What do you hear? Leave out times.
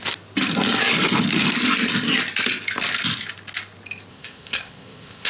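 Handling sounds of a Plarail E3 Tsubasa toy shinkansen being unboxed: cardboard box and plastic packaging rustling and crinkling, with clicks and knocks as the plastic train cars are set down on a wooden floor and coupled together.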